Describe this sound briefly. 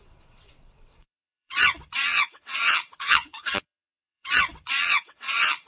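A bird's calls, quick runs of five or six short high calls.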